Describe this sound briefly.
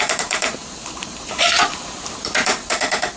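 A metal slotted skimmer scrapes through hot oil in a frying pan, scooping out fried grated coconut.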